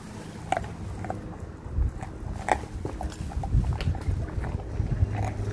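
A Renascence Bulldogge gnawing a raw whitetail deer leg, with irregular crunches and sharp clicks as it chews through hide and bone.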